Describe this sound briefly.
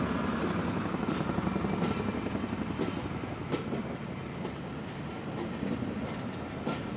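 Passenger coaches of a train rolling past close by, with a steady rumble and wheels clicking over the rail joints.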